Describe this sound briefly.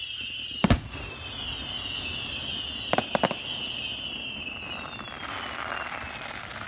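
Fireworks going off.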